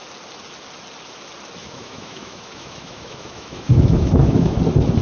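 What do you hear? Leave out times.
Steady rain hissing as it falls on a surface.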